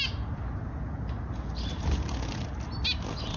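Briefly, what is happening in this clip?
Caged zebra finches giving a few short, nasal calls.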